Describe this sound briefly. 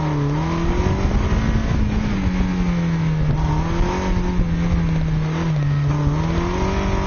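Toyota MR2 Spyder's 1.8-litre four-cylinder engine pulling hard on an autocross run, heard from the open-top cabin.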